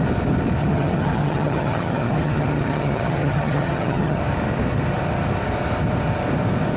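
A field of Suzuki Swift Cup race cars with their engines running on the starting grid, a steady mass of engine sound with no single car standing out.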